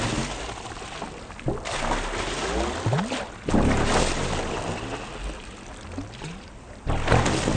Mont-Saint-Guibert, Belgique - Mad pump
On this evening because of a storm, this place is flooded. Since monthes here, some people construct homes. As there's a lot of water in the bedrock, actually enormous holes in the ground, some big pumps are installed. When it's near to be empty in the bedrocks holes, the pipes make strange mad sounds of reflux. The pipes are recorded near the river, where water is thrown.